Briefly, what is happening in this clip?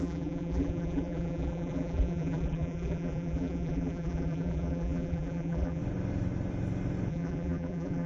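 Small single-cylinder diesel engine running steadily, driving a rebar-processing machine.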